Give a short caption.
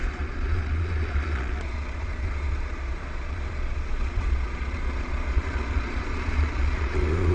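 Kawasaki KLR650 single-cylinder four-stroke engine running as the bike rides along a dirt trail, mixed with heavy wind rumble on the microphone. The level swells and eases with the riding.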